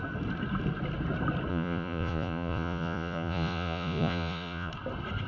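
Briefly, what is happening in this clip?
Scuba diver breathing through a regulator underwater.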